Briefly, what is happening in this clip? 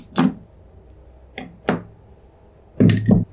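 Fountain pen caps being taken off and the pens handled: a few short plastic clicks and light knocks, about four in all.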